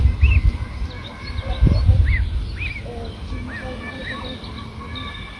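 Greylag goose goslings peeping: many short, high, arched chirps repeated in quick succession, faint, with a few longer held peeps later on. Low rumbles near the start and about two seconds in.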